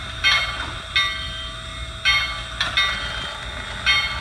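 Soundtraxx Tsunami 2 sound decoder in an HO scale Bachmann Norfolk and Western 2-8-0 model, playing slow steam exhaust chuffs through its megabass speaker: six short, sharp chuffs, roughly one a second, over a steady low rumble as the locomotive moves slowly.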